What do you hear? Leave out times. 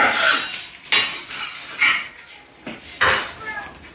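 Kitchen knife knocking on a wooden cutting board as ripe mango is sliced, with pieces set down on a ceramic plate.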